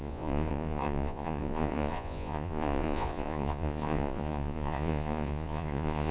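Strong wind buffeting the microphone in a steady low rumble, over choppy sea water splashing against a kayak.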